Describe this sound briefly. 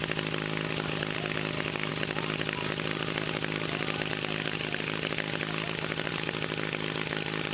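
Engine of a vintage Rosenbauer portable fire pump running steadily at a constant speed.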